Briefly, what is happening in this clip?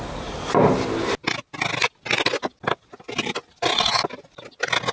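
Pine slats and the wooden crate knocking, clicking and rubbing together as the pieces are handled and fitted into place.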